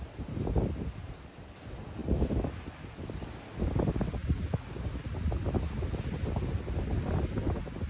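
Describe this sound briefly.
Typhoon-force wind blowing in repeated gusts and buffeting the microphone.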